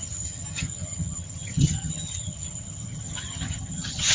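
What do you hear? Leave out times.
A steady, high-pitched insect drone over a low outdoor hum.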